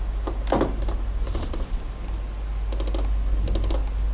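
Computer keyboard keys tapped in short clusters of a few strokes with pauses between, as code is copied, pasted and deleted in an editor. A low steady hum runs underneath.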